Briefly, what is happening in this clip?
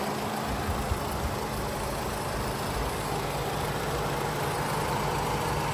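Volkswagen Golf 7 GTI's 2.0 TSI turbocharged four-cylinder engine idling steadily with the bonnet open.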